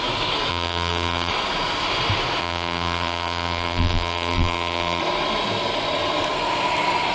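Steady whirring, blower-like noise, with two or three short low thuds about halfway through.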